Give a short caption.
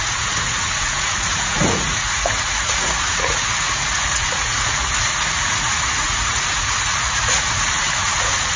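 Sauced noodles and greens sizzling steadily in a metal pan on the stove, with a few faint ticks now and then.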